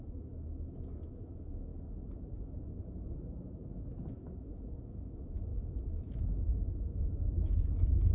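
Low rumble of a car heard from inside its cabin, creeping slowly in heavy traffic, growing louder about halfway through as the car gets moving.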